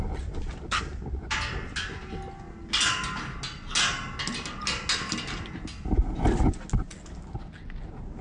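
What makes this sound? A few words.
gate latch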